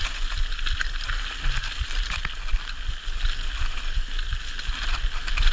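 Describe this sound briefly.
Mountain bike descending a dirt trail, heard from a rider-mounted camera: steady wind rumble on the microphone over the hiss and rattle of tyres and bike on the dirt, with sharp knocks from bumps.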